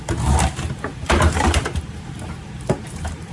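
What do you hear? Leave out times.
Hands rubbing oil into raw pork ribs in a disposable aluminium foil pan, with irregular crinkles and knocks from the thin foil pan.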